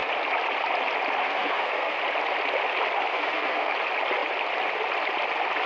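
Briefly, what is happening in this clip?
Small rocky woodland stream running over stones in little cascades, with a steady gurgling rush of water.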